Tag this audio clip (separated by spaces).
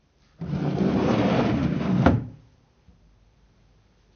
chair metal steel wood